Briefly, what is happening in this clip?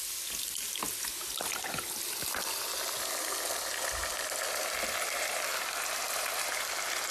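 Chicken and potato curry sizzling in a pot on top of rice fried in ghee.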